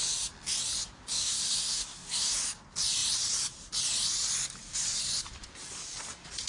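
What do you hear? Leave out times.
Aerosol spray paint can hissing in bursts as a graffiti throw-up is painted on a wall.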